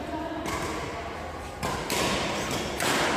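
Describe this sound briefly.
Badminton rally in a large, echoing hall.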